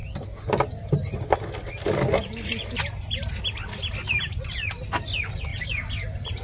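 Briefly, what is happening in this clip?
Small birds chirping over and over in short, quick calls.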